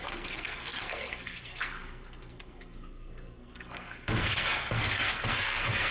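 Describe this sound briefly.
Kitchen sink tap running steadily into the sink to flush a freshly cleared drain.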